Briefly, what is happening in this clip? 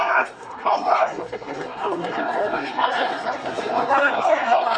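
Spectators' chatter: several voices talking over one another, none clearly, with louder stretches now and then.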